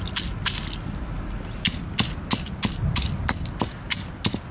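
Wooden pestle pounding dried red chillies in a stone mortar: a run of sharp knocks about three a second, with a short pause about a second in, as the chillies are crushed to pieces.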